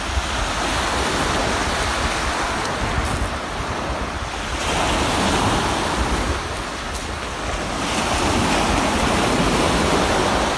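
Sea waves breaking and washing up a pebble shore, swelling and ebbing in surges every few seconds, with wind buffeting the microphone.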